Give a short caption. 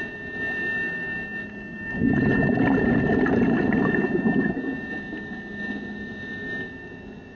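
Scuba regulator exhaust underwater.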